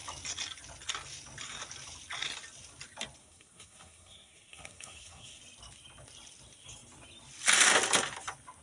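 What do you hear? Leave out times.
Sand and stones being scraped and crunched at a sand-mining cliff, in short irregular strokes.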